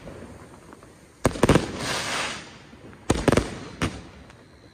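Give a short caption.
Aerial fireworks display.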